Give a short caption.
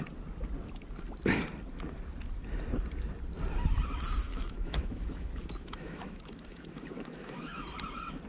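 Low water wash around a float tube, with scattered clicks and knocks from handling a bent spinning rod and reel while playing a big fish.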